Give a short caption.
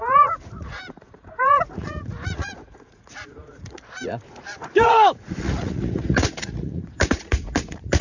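Canada geese honking as a flock circles low overhead.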